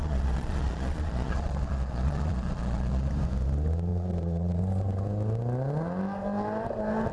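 Car engines rumbling as cars pull away on a wet road. About halfway through, one engine accelerates hard, its pitch rising steadily for a couple of seconds and then holding high.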